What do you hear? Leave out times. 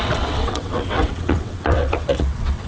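About a dozen sharp clicks and knocks at irregular intervals: hand tools and metal hardware being handled during work on a truck's door hinge.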